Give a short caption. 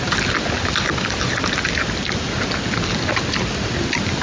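English setter chewing carrot treats taken from a hand: faint, irregular crunches and clicks.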